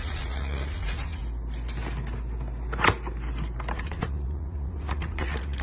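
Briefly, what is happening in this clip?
Hands handling and opening a cardboard Donruss Optic trading-card hanger box: an irregular run of sharp clicks, scrapes and papery crinkling and tearing.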